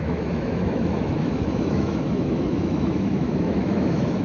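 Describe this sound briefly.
Siemens Combino (Rheinbahn NF8U) low-floor light-rail tram running past close by on the tunnel ramp.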